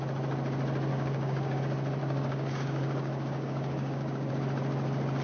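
Helicopter in flight heard from inside the cabin: a steady low drone from the rotor and engine with a broad rushing noise over it, unchanging throughout.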